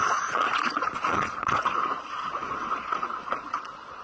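Irregular knocks and clicks, the loudest about one and a half seconds in, over a faint steady hum; they die away in the second half.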